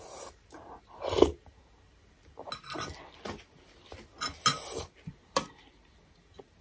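Eating noodle soup: several short slurps and chewing sounds, the loudest about one and a half seconds in, and a metal spoon clinking against a stainless steel bowl.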